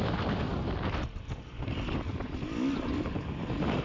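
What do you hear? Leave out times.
Yamaha YZ250 two-stroke dirt bike engine revving up and down under hard riding, with heavy wind buffeting the microphone.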